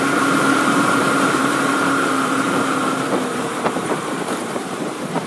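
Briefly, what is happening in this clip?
Yamaha YBR125's single-cylinder four-stroke engine running at steady revs while riding, under wind and road noise.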